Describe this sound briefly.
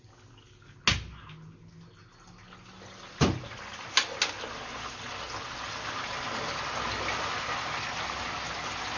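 LG Twin Wash Mini washer running its wash cycle, with water rushing and sloshing steadily in the tub.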